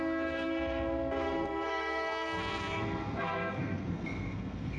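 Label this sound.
train horn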